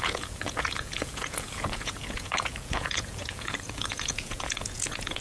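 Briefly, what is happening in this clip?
A person eating: biting and chewing crunchy food, with many irregular sharp crunches.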